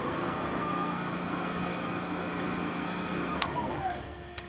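Clausing-Kondia FV-1 vertical mill spindle running in its low range with a steady whine and hum. About three and a half seconds in there is a click, then the whine falls in pitch and fades as the spindle slows, followed by a few light clicks.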